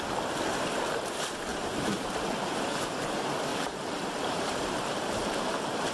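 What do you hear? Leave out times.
Steady rush of shallow river water in the Virgin River, with splashing from legs wading through it.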